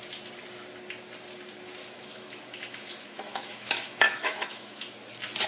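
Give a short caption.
Chef's knife slicing green onions on a wooden cutting board.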